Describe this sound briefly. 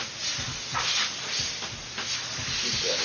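Airbrush spraying paint while lettering a name on a T-shirt, its hiss coming in many short bursts as the trigger is worked stroke by stroke.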